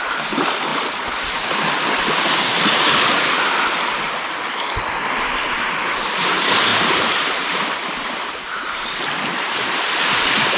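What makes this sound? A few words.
waves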